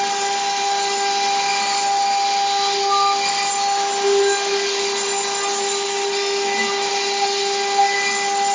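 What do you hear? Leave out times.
Water-cooled spindle of a stone CNC router running at a steady pitch as its bit cuts a groove into a stone slab, a constant whine over the hiss and grind of cutting.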